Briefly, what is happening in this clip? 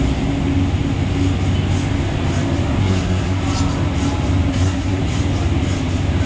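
Steady low mechanical hum, even in level, with a deep drone and a fainter higher tone over it.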